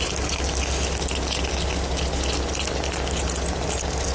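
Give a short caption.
A kitten chewing a moth: faint, scattered crunching clicks.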